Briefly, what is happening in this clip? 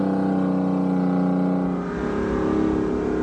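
Detroit Diesel 6-71 two-stroke diesel engine of a 1973 American LaFrance fire engine running on the move. It is first heard from outside beside the exhaust stack.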